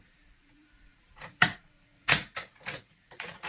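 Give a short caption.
Winchester Model 70 bolt-action rifle's three-position safety and bolt being worked by hand: about ten sharp clicks, some in quick pairs.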